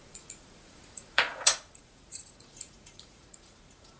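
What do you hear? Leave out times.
A metal spoon clinking and scraping against a small bowl as melted desi ghee is spooned into flour.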